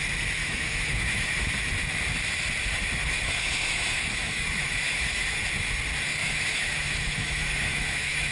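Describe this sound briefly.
Motorboat under way: its engine runs steadily under the noise of water and wind rushing past.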